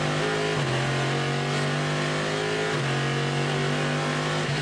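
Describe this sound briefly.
Corvette C6.R GT race car's 5.5-litre V8 at full race pace, heard onboard. The engine note climbs through the gears and drops sharply at each shift.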